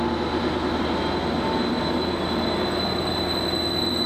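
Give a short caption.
Stadler Class 755 FLIRT bi-mode train pulling away from a station platform, running on its diesel power pack.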